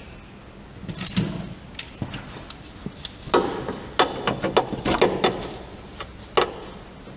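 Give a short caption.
Metal clinks and knocks of a wrench working the lower nut of a car's anti-roll bar drop link, irregular single knocks with short runs of quick clicks.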